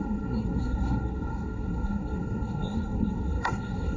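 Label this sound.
softball bat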